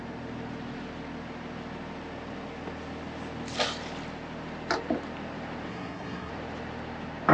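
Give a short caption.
Fishing boat's engine idling with a steady hum. A few brief sharp sounds break in.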